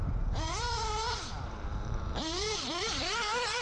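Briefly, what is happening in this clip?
Modded Novarossi P5-based .21 nitro two-stroke engine on a tuned pipe in an RC car, revving hard on the track.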